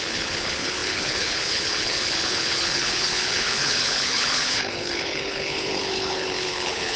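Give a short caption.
Supercharged 5.4-litre V8 of a Ford F-150 SVT Lightning running on a chassis dyno during a full-power pull, its pitch climbing as it revs up under load.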